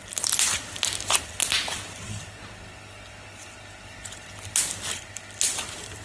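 Black butter slime stretched and pressed between fingers, giving sharp clicks and pops: a quick cluster in the first two seconds, then two more around five seconds in.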